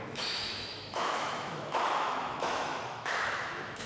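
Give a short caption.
Table tennis balls being hit.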